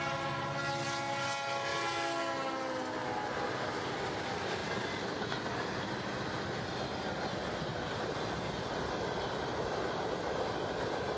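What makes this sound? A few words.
freight train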